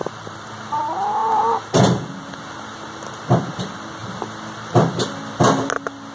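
A hen gives one wavering, pitched call lasting about a second, starting about half a second in. Several loud, sharp thumps follow, the loudest sounds here.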